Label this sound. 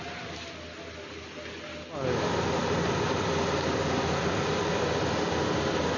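cooking pot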